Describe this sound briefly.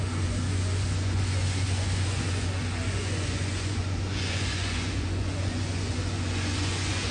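Steam locomotive No. 8630 (8620 class) hissing and puffing steam as it moves off with a rake of 12-series passenger coaches, over a steady low engine drone.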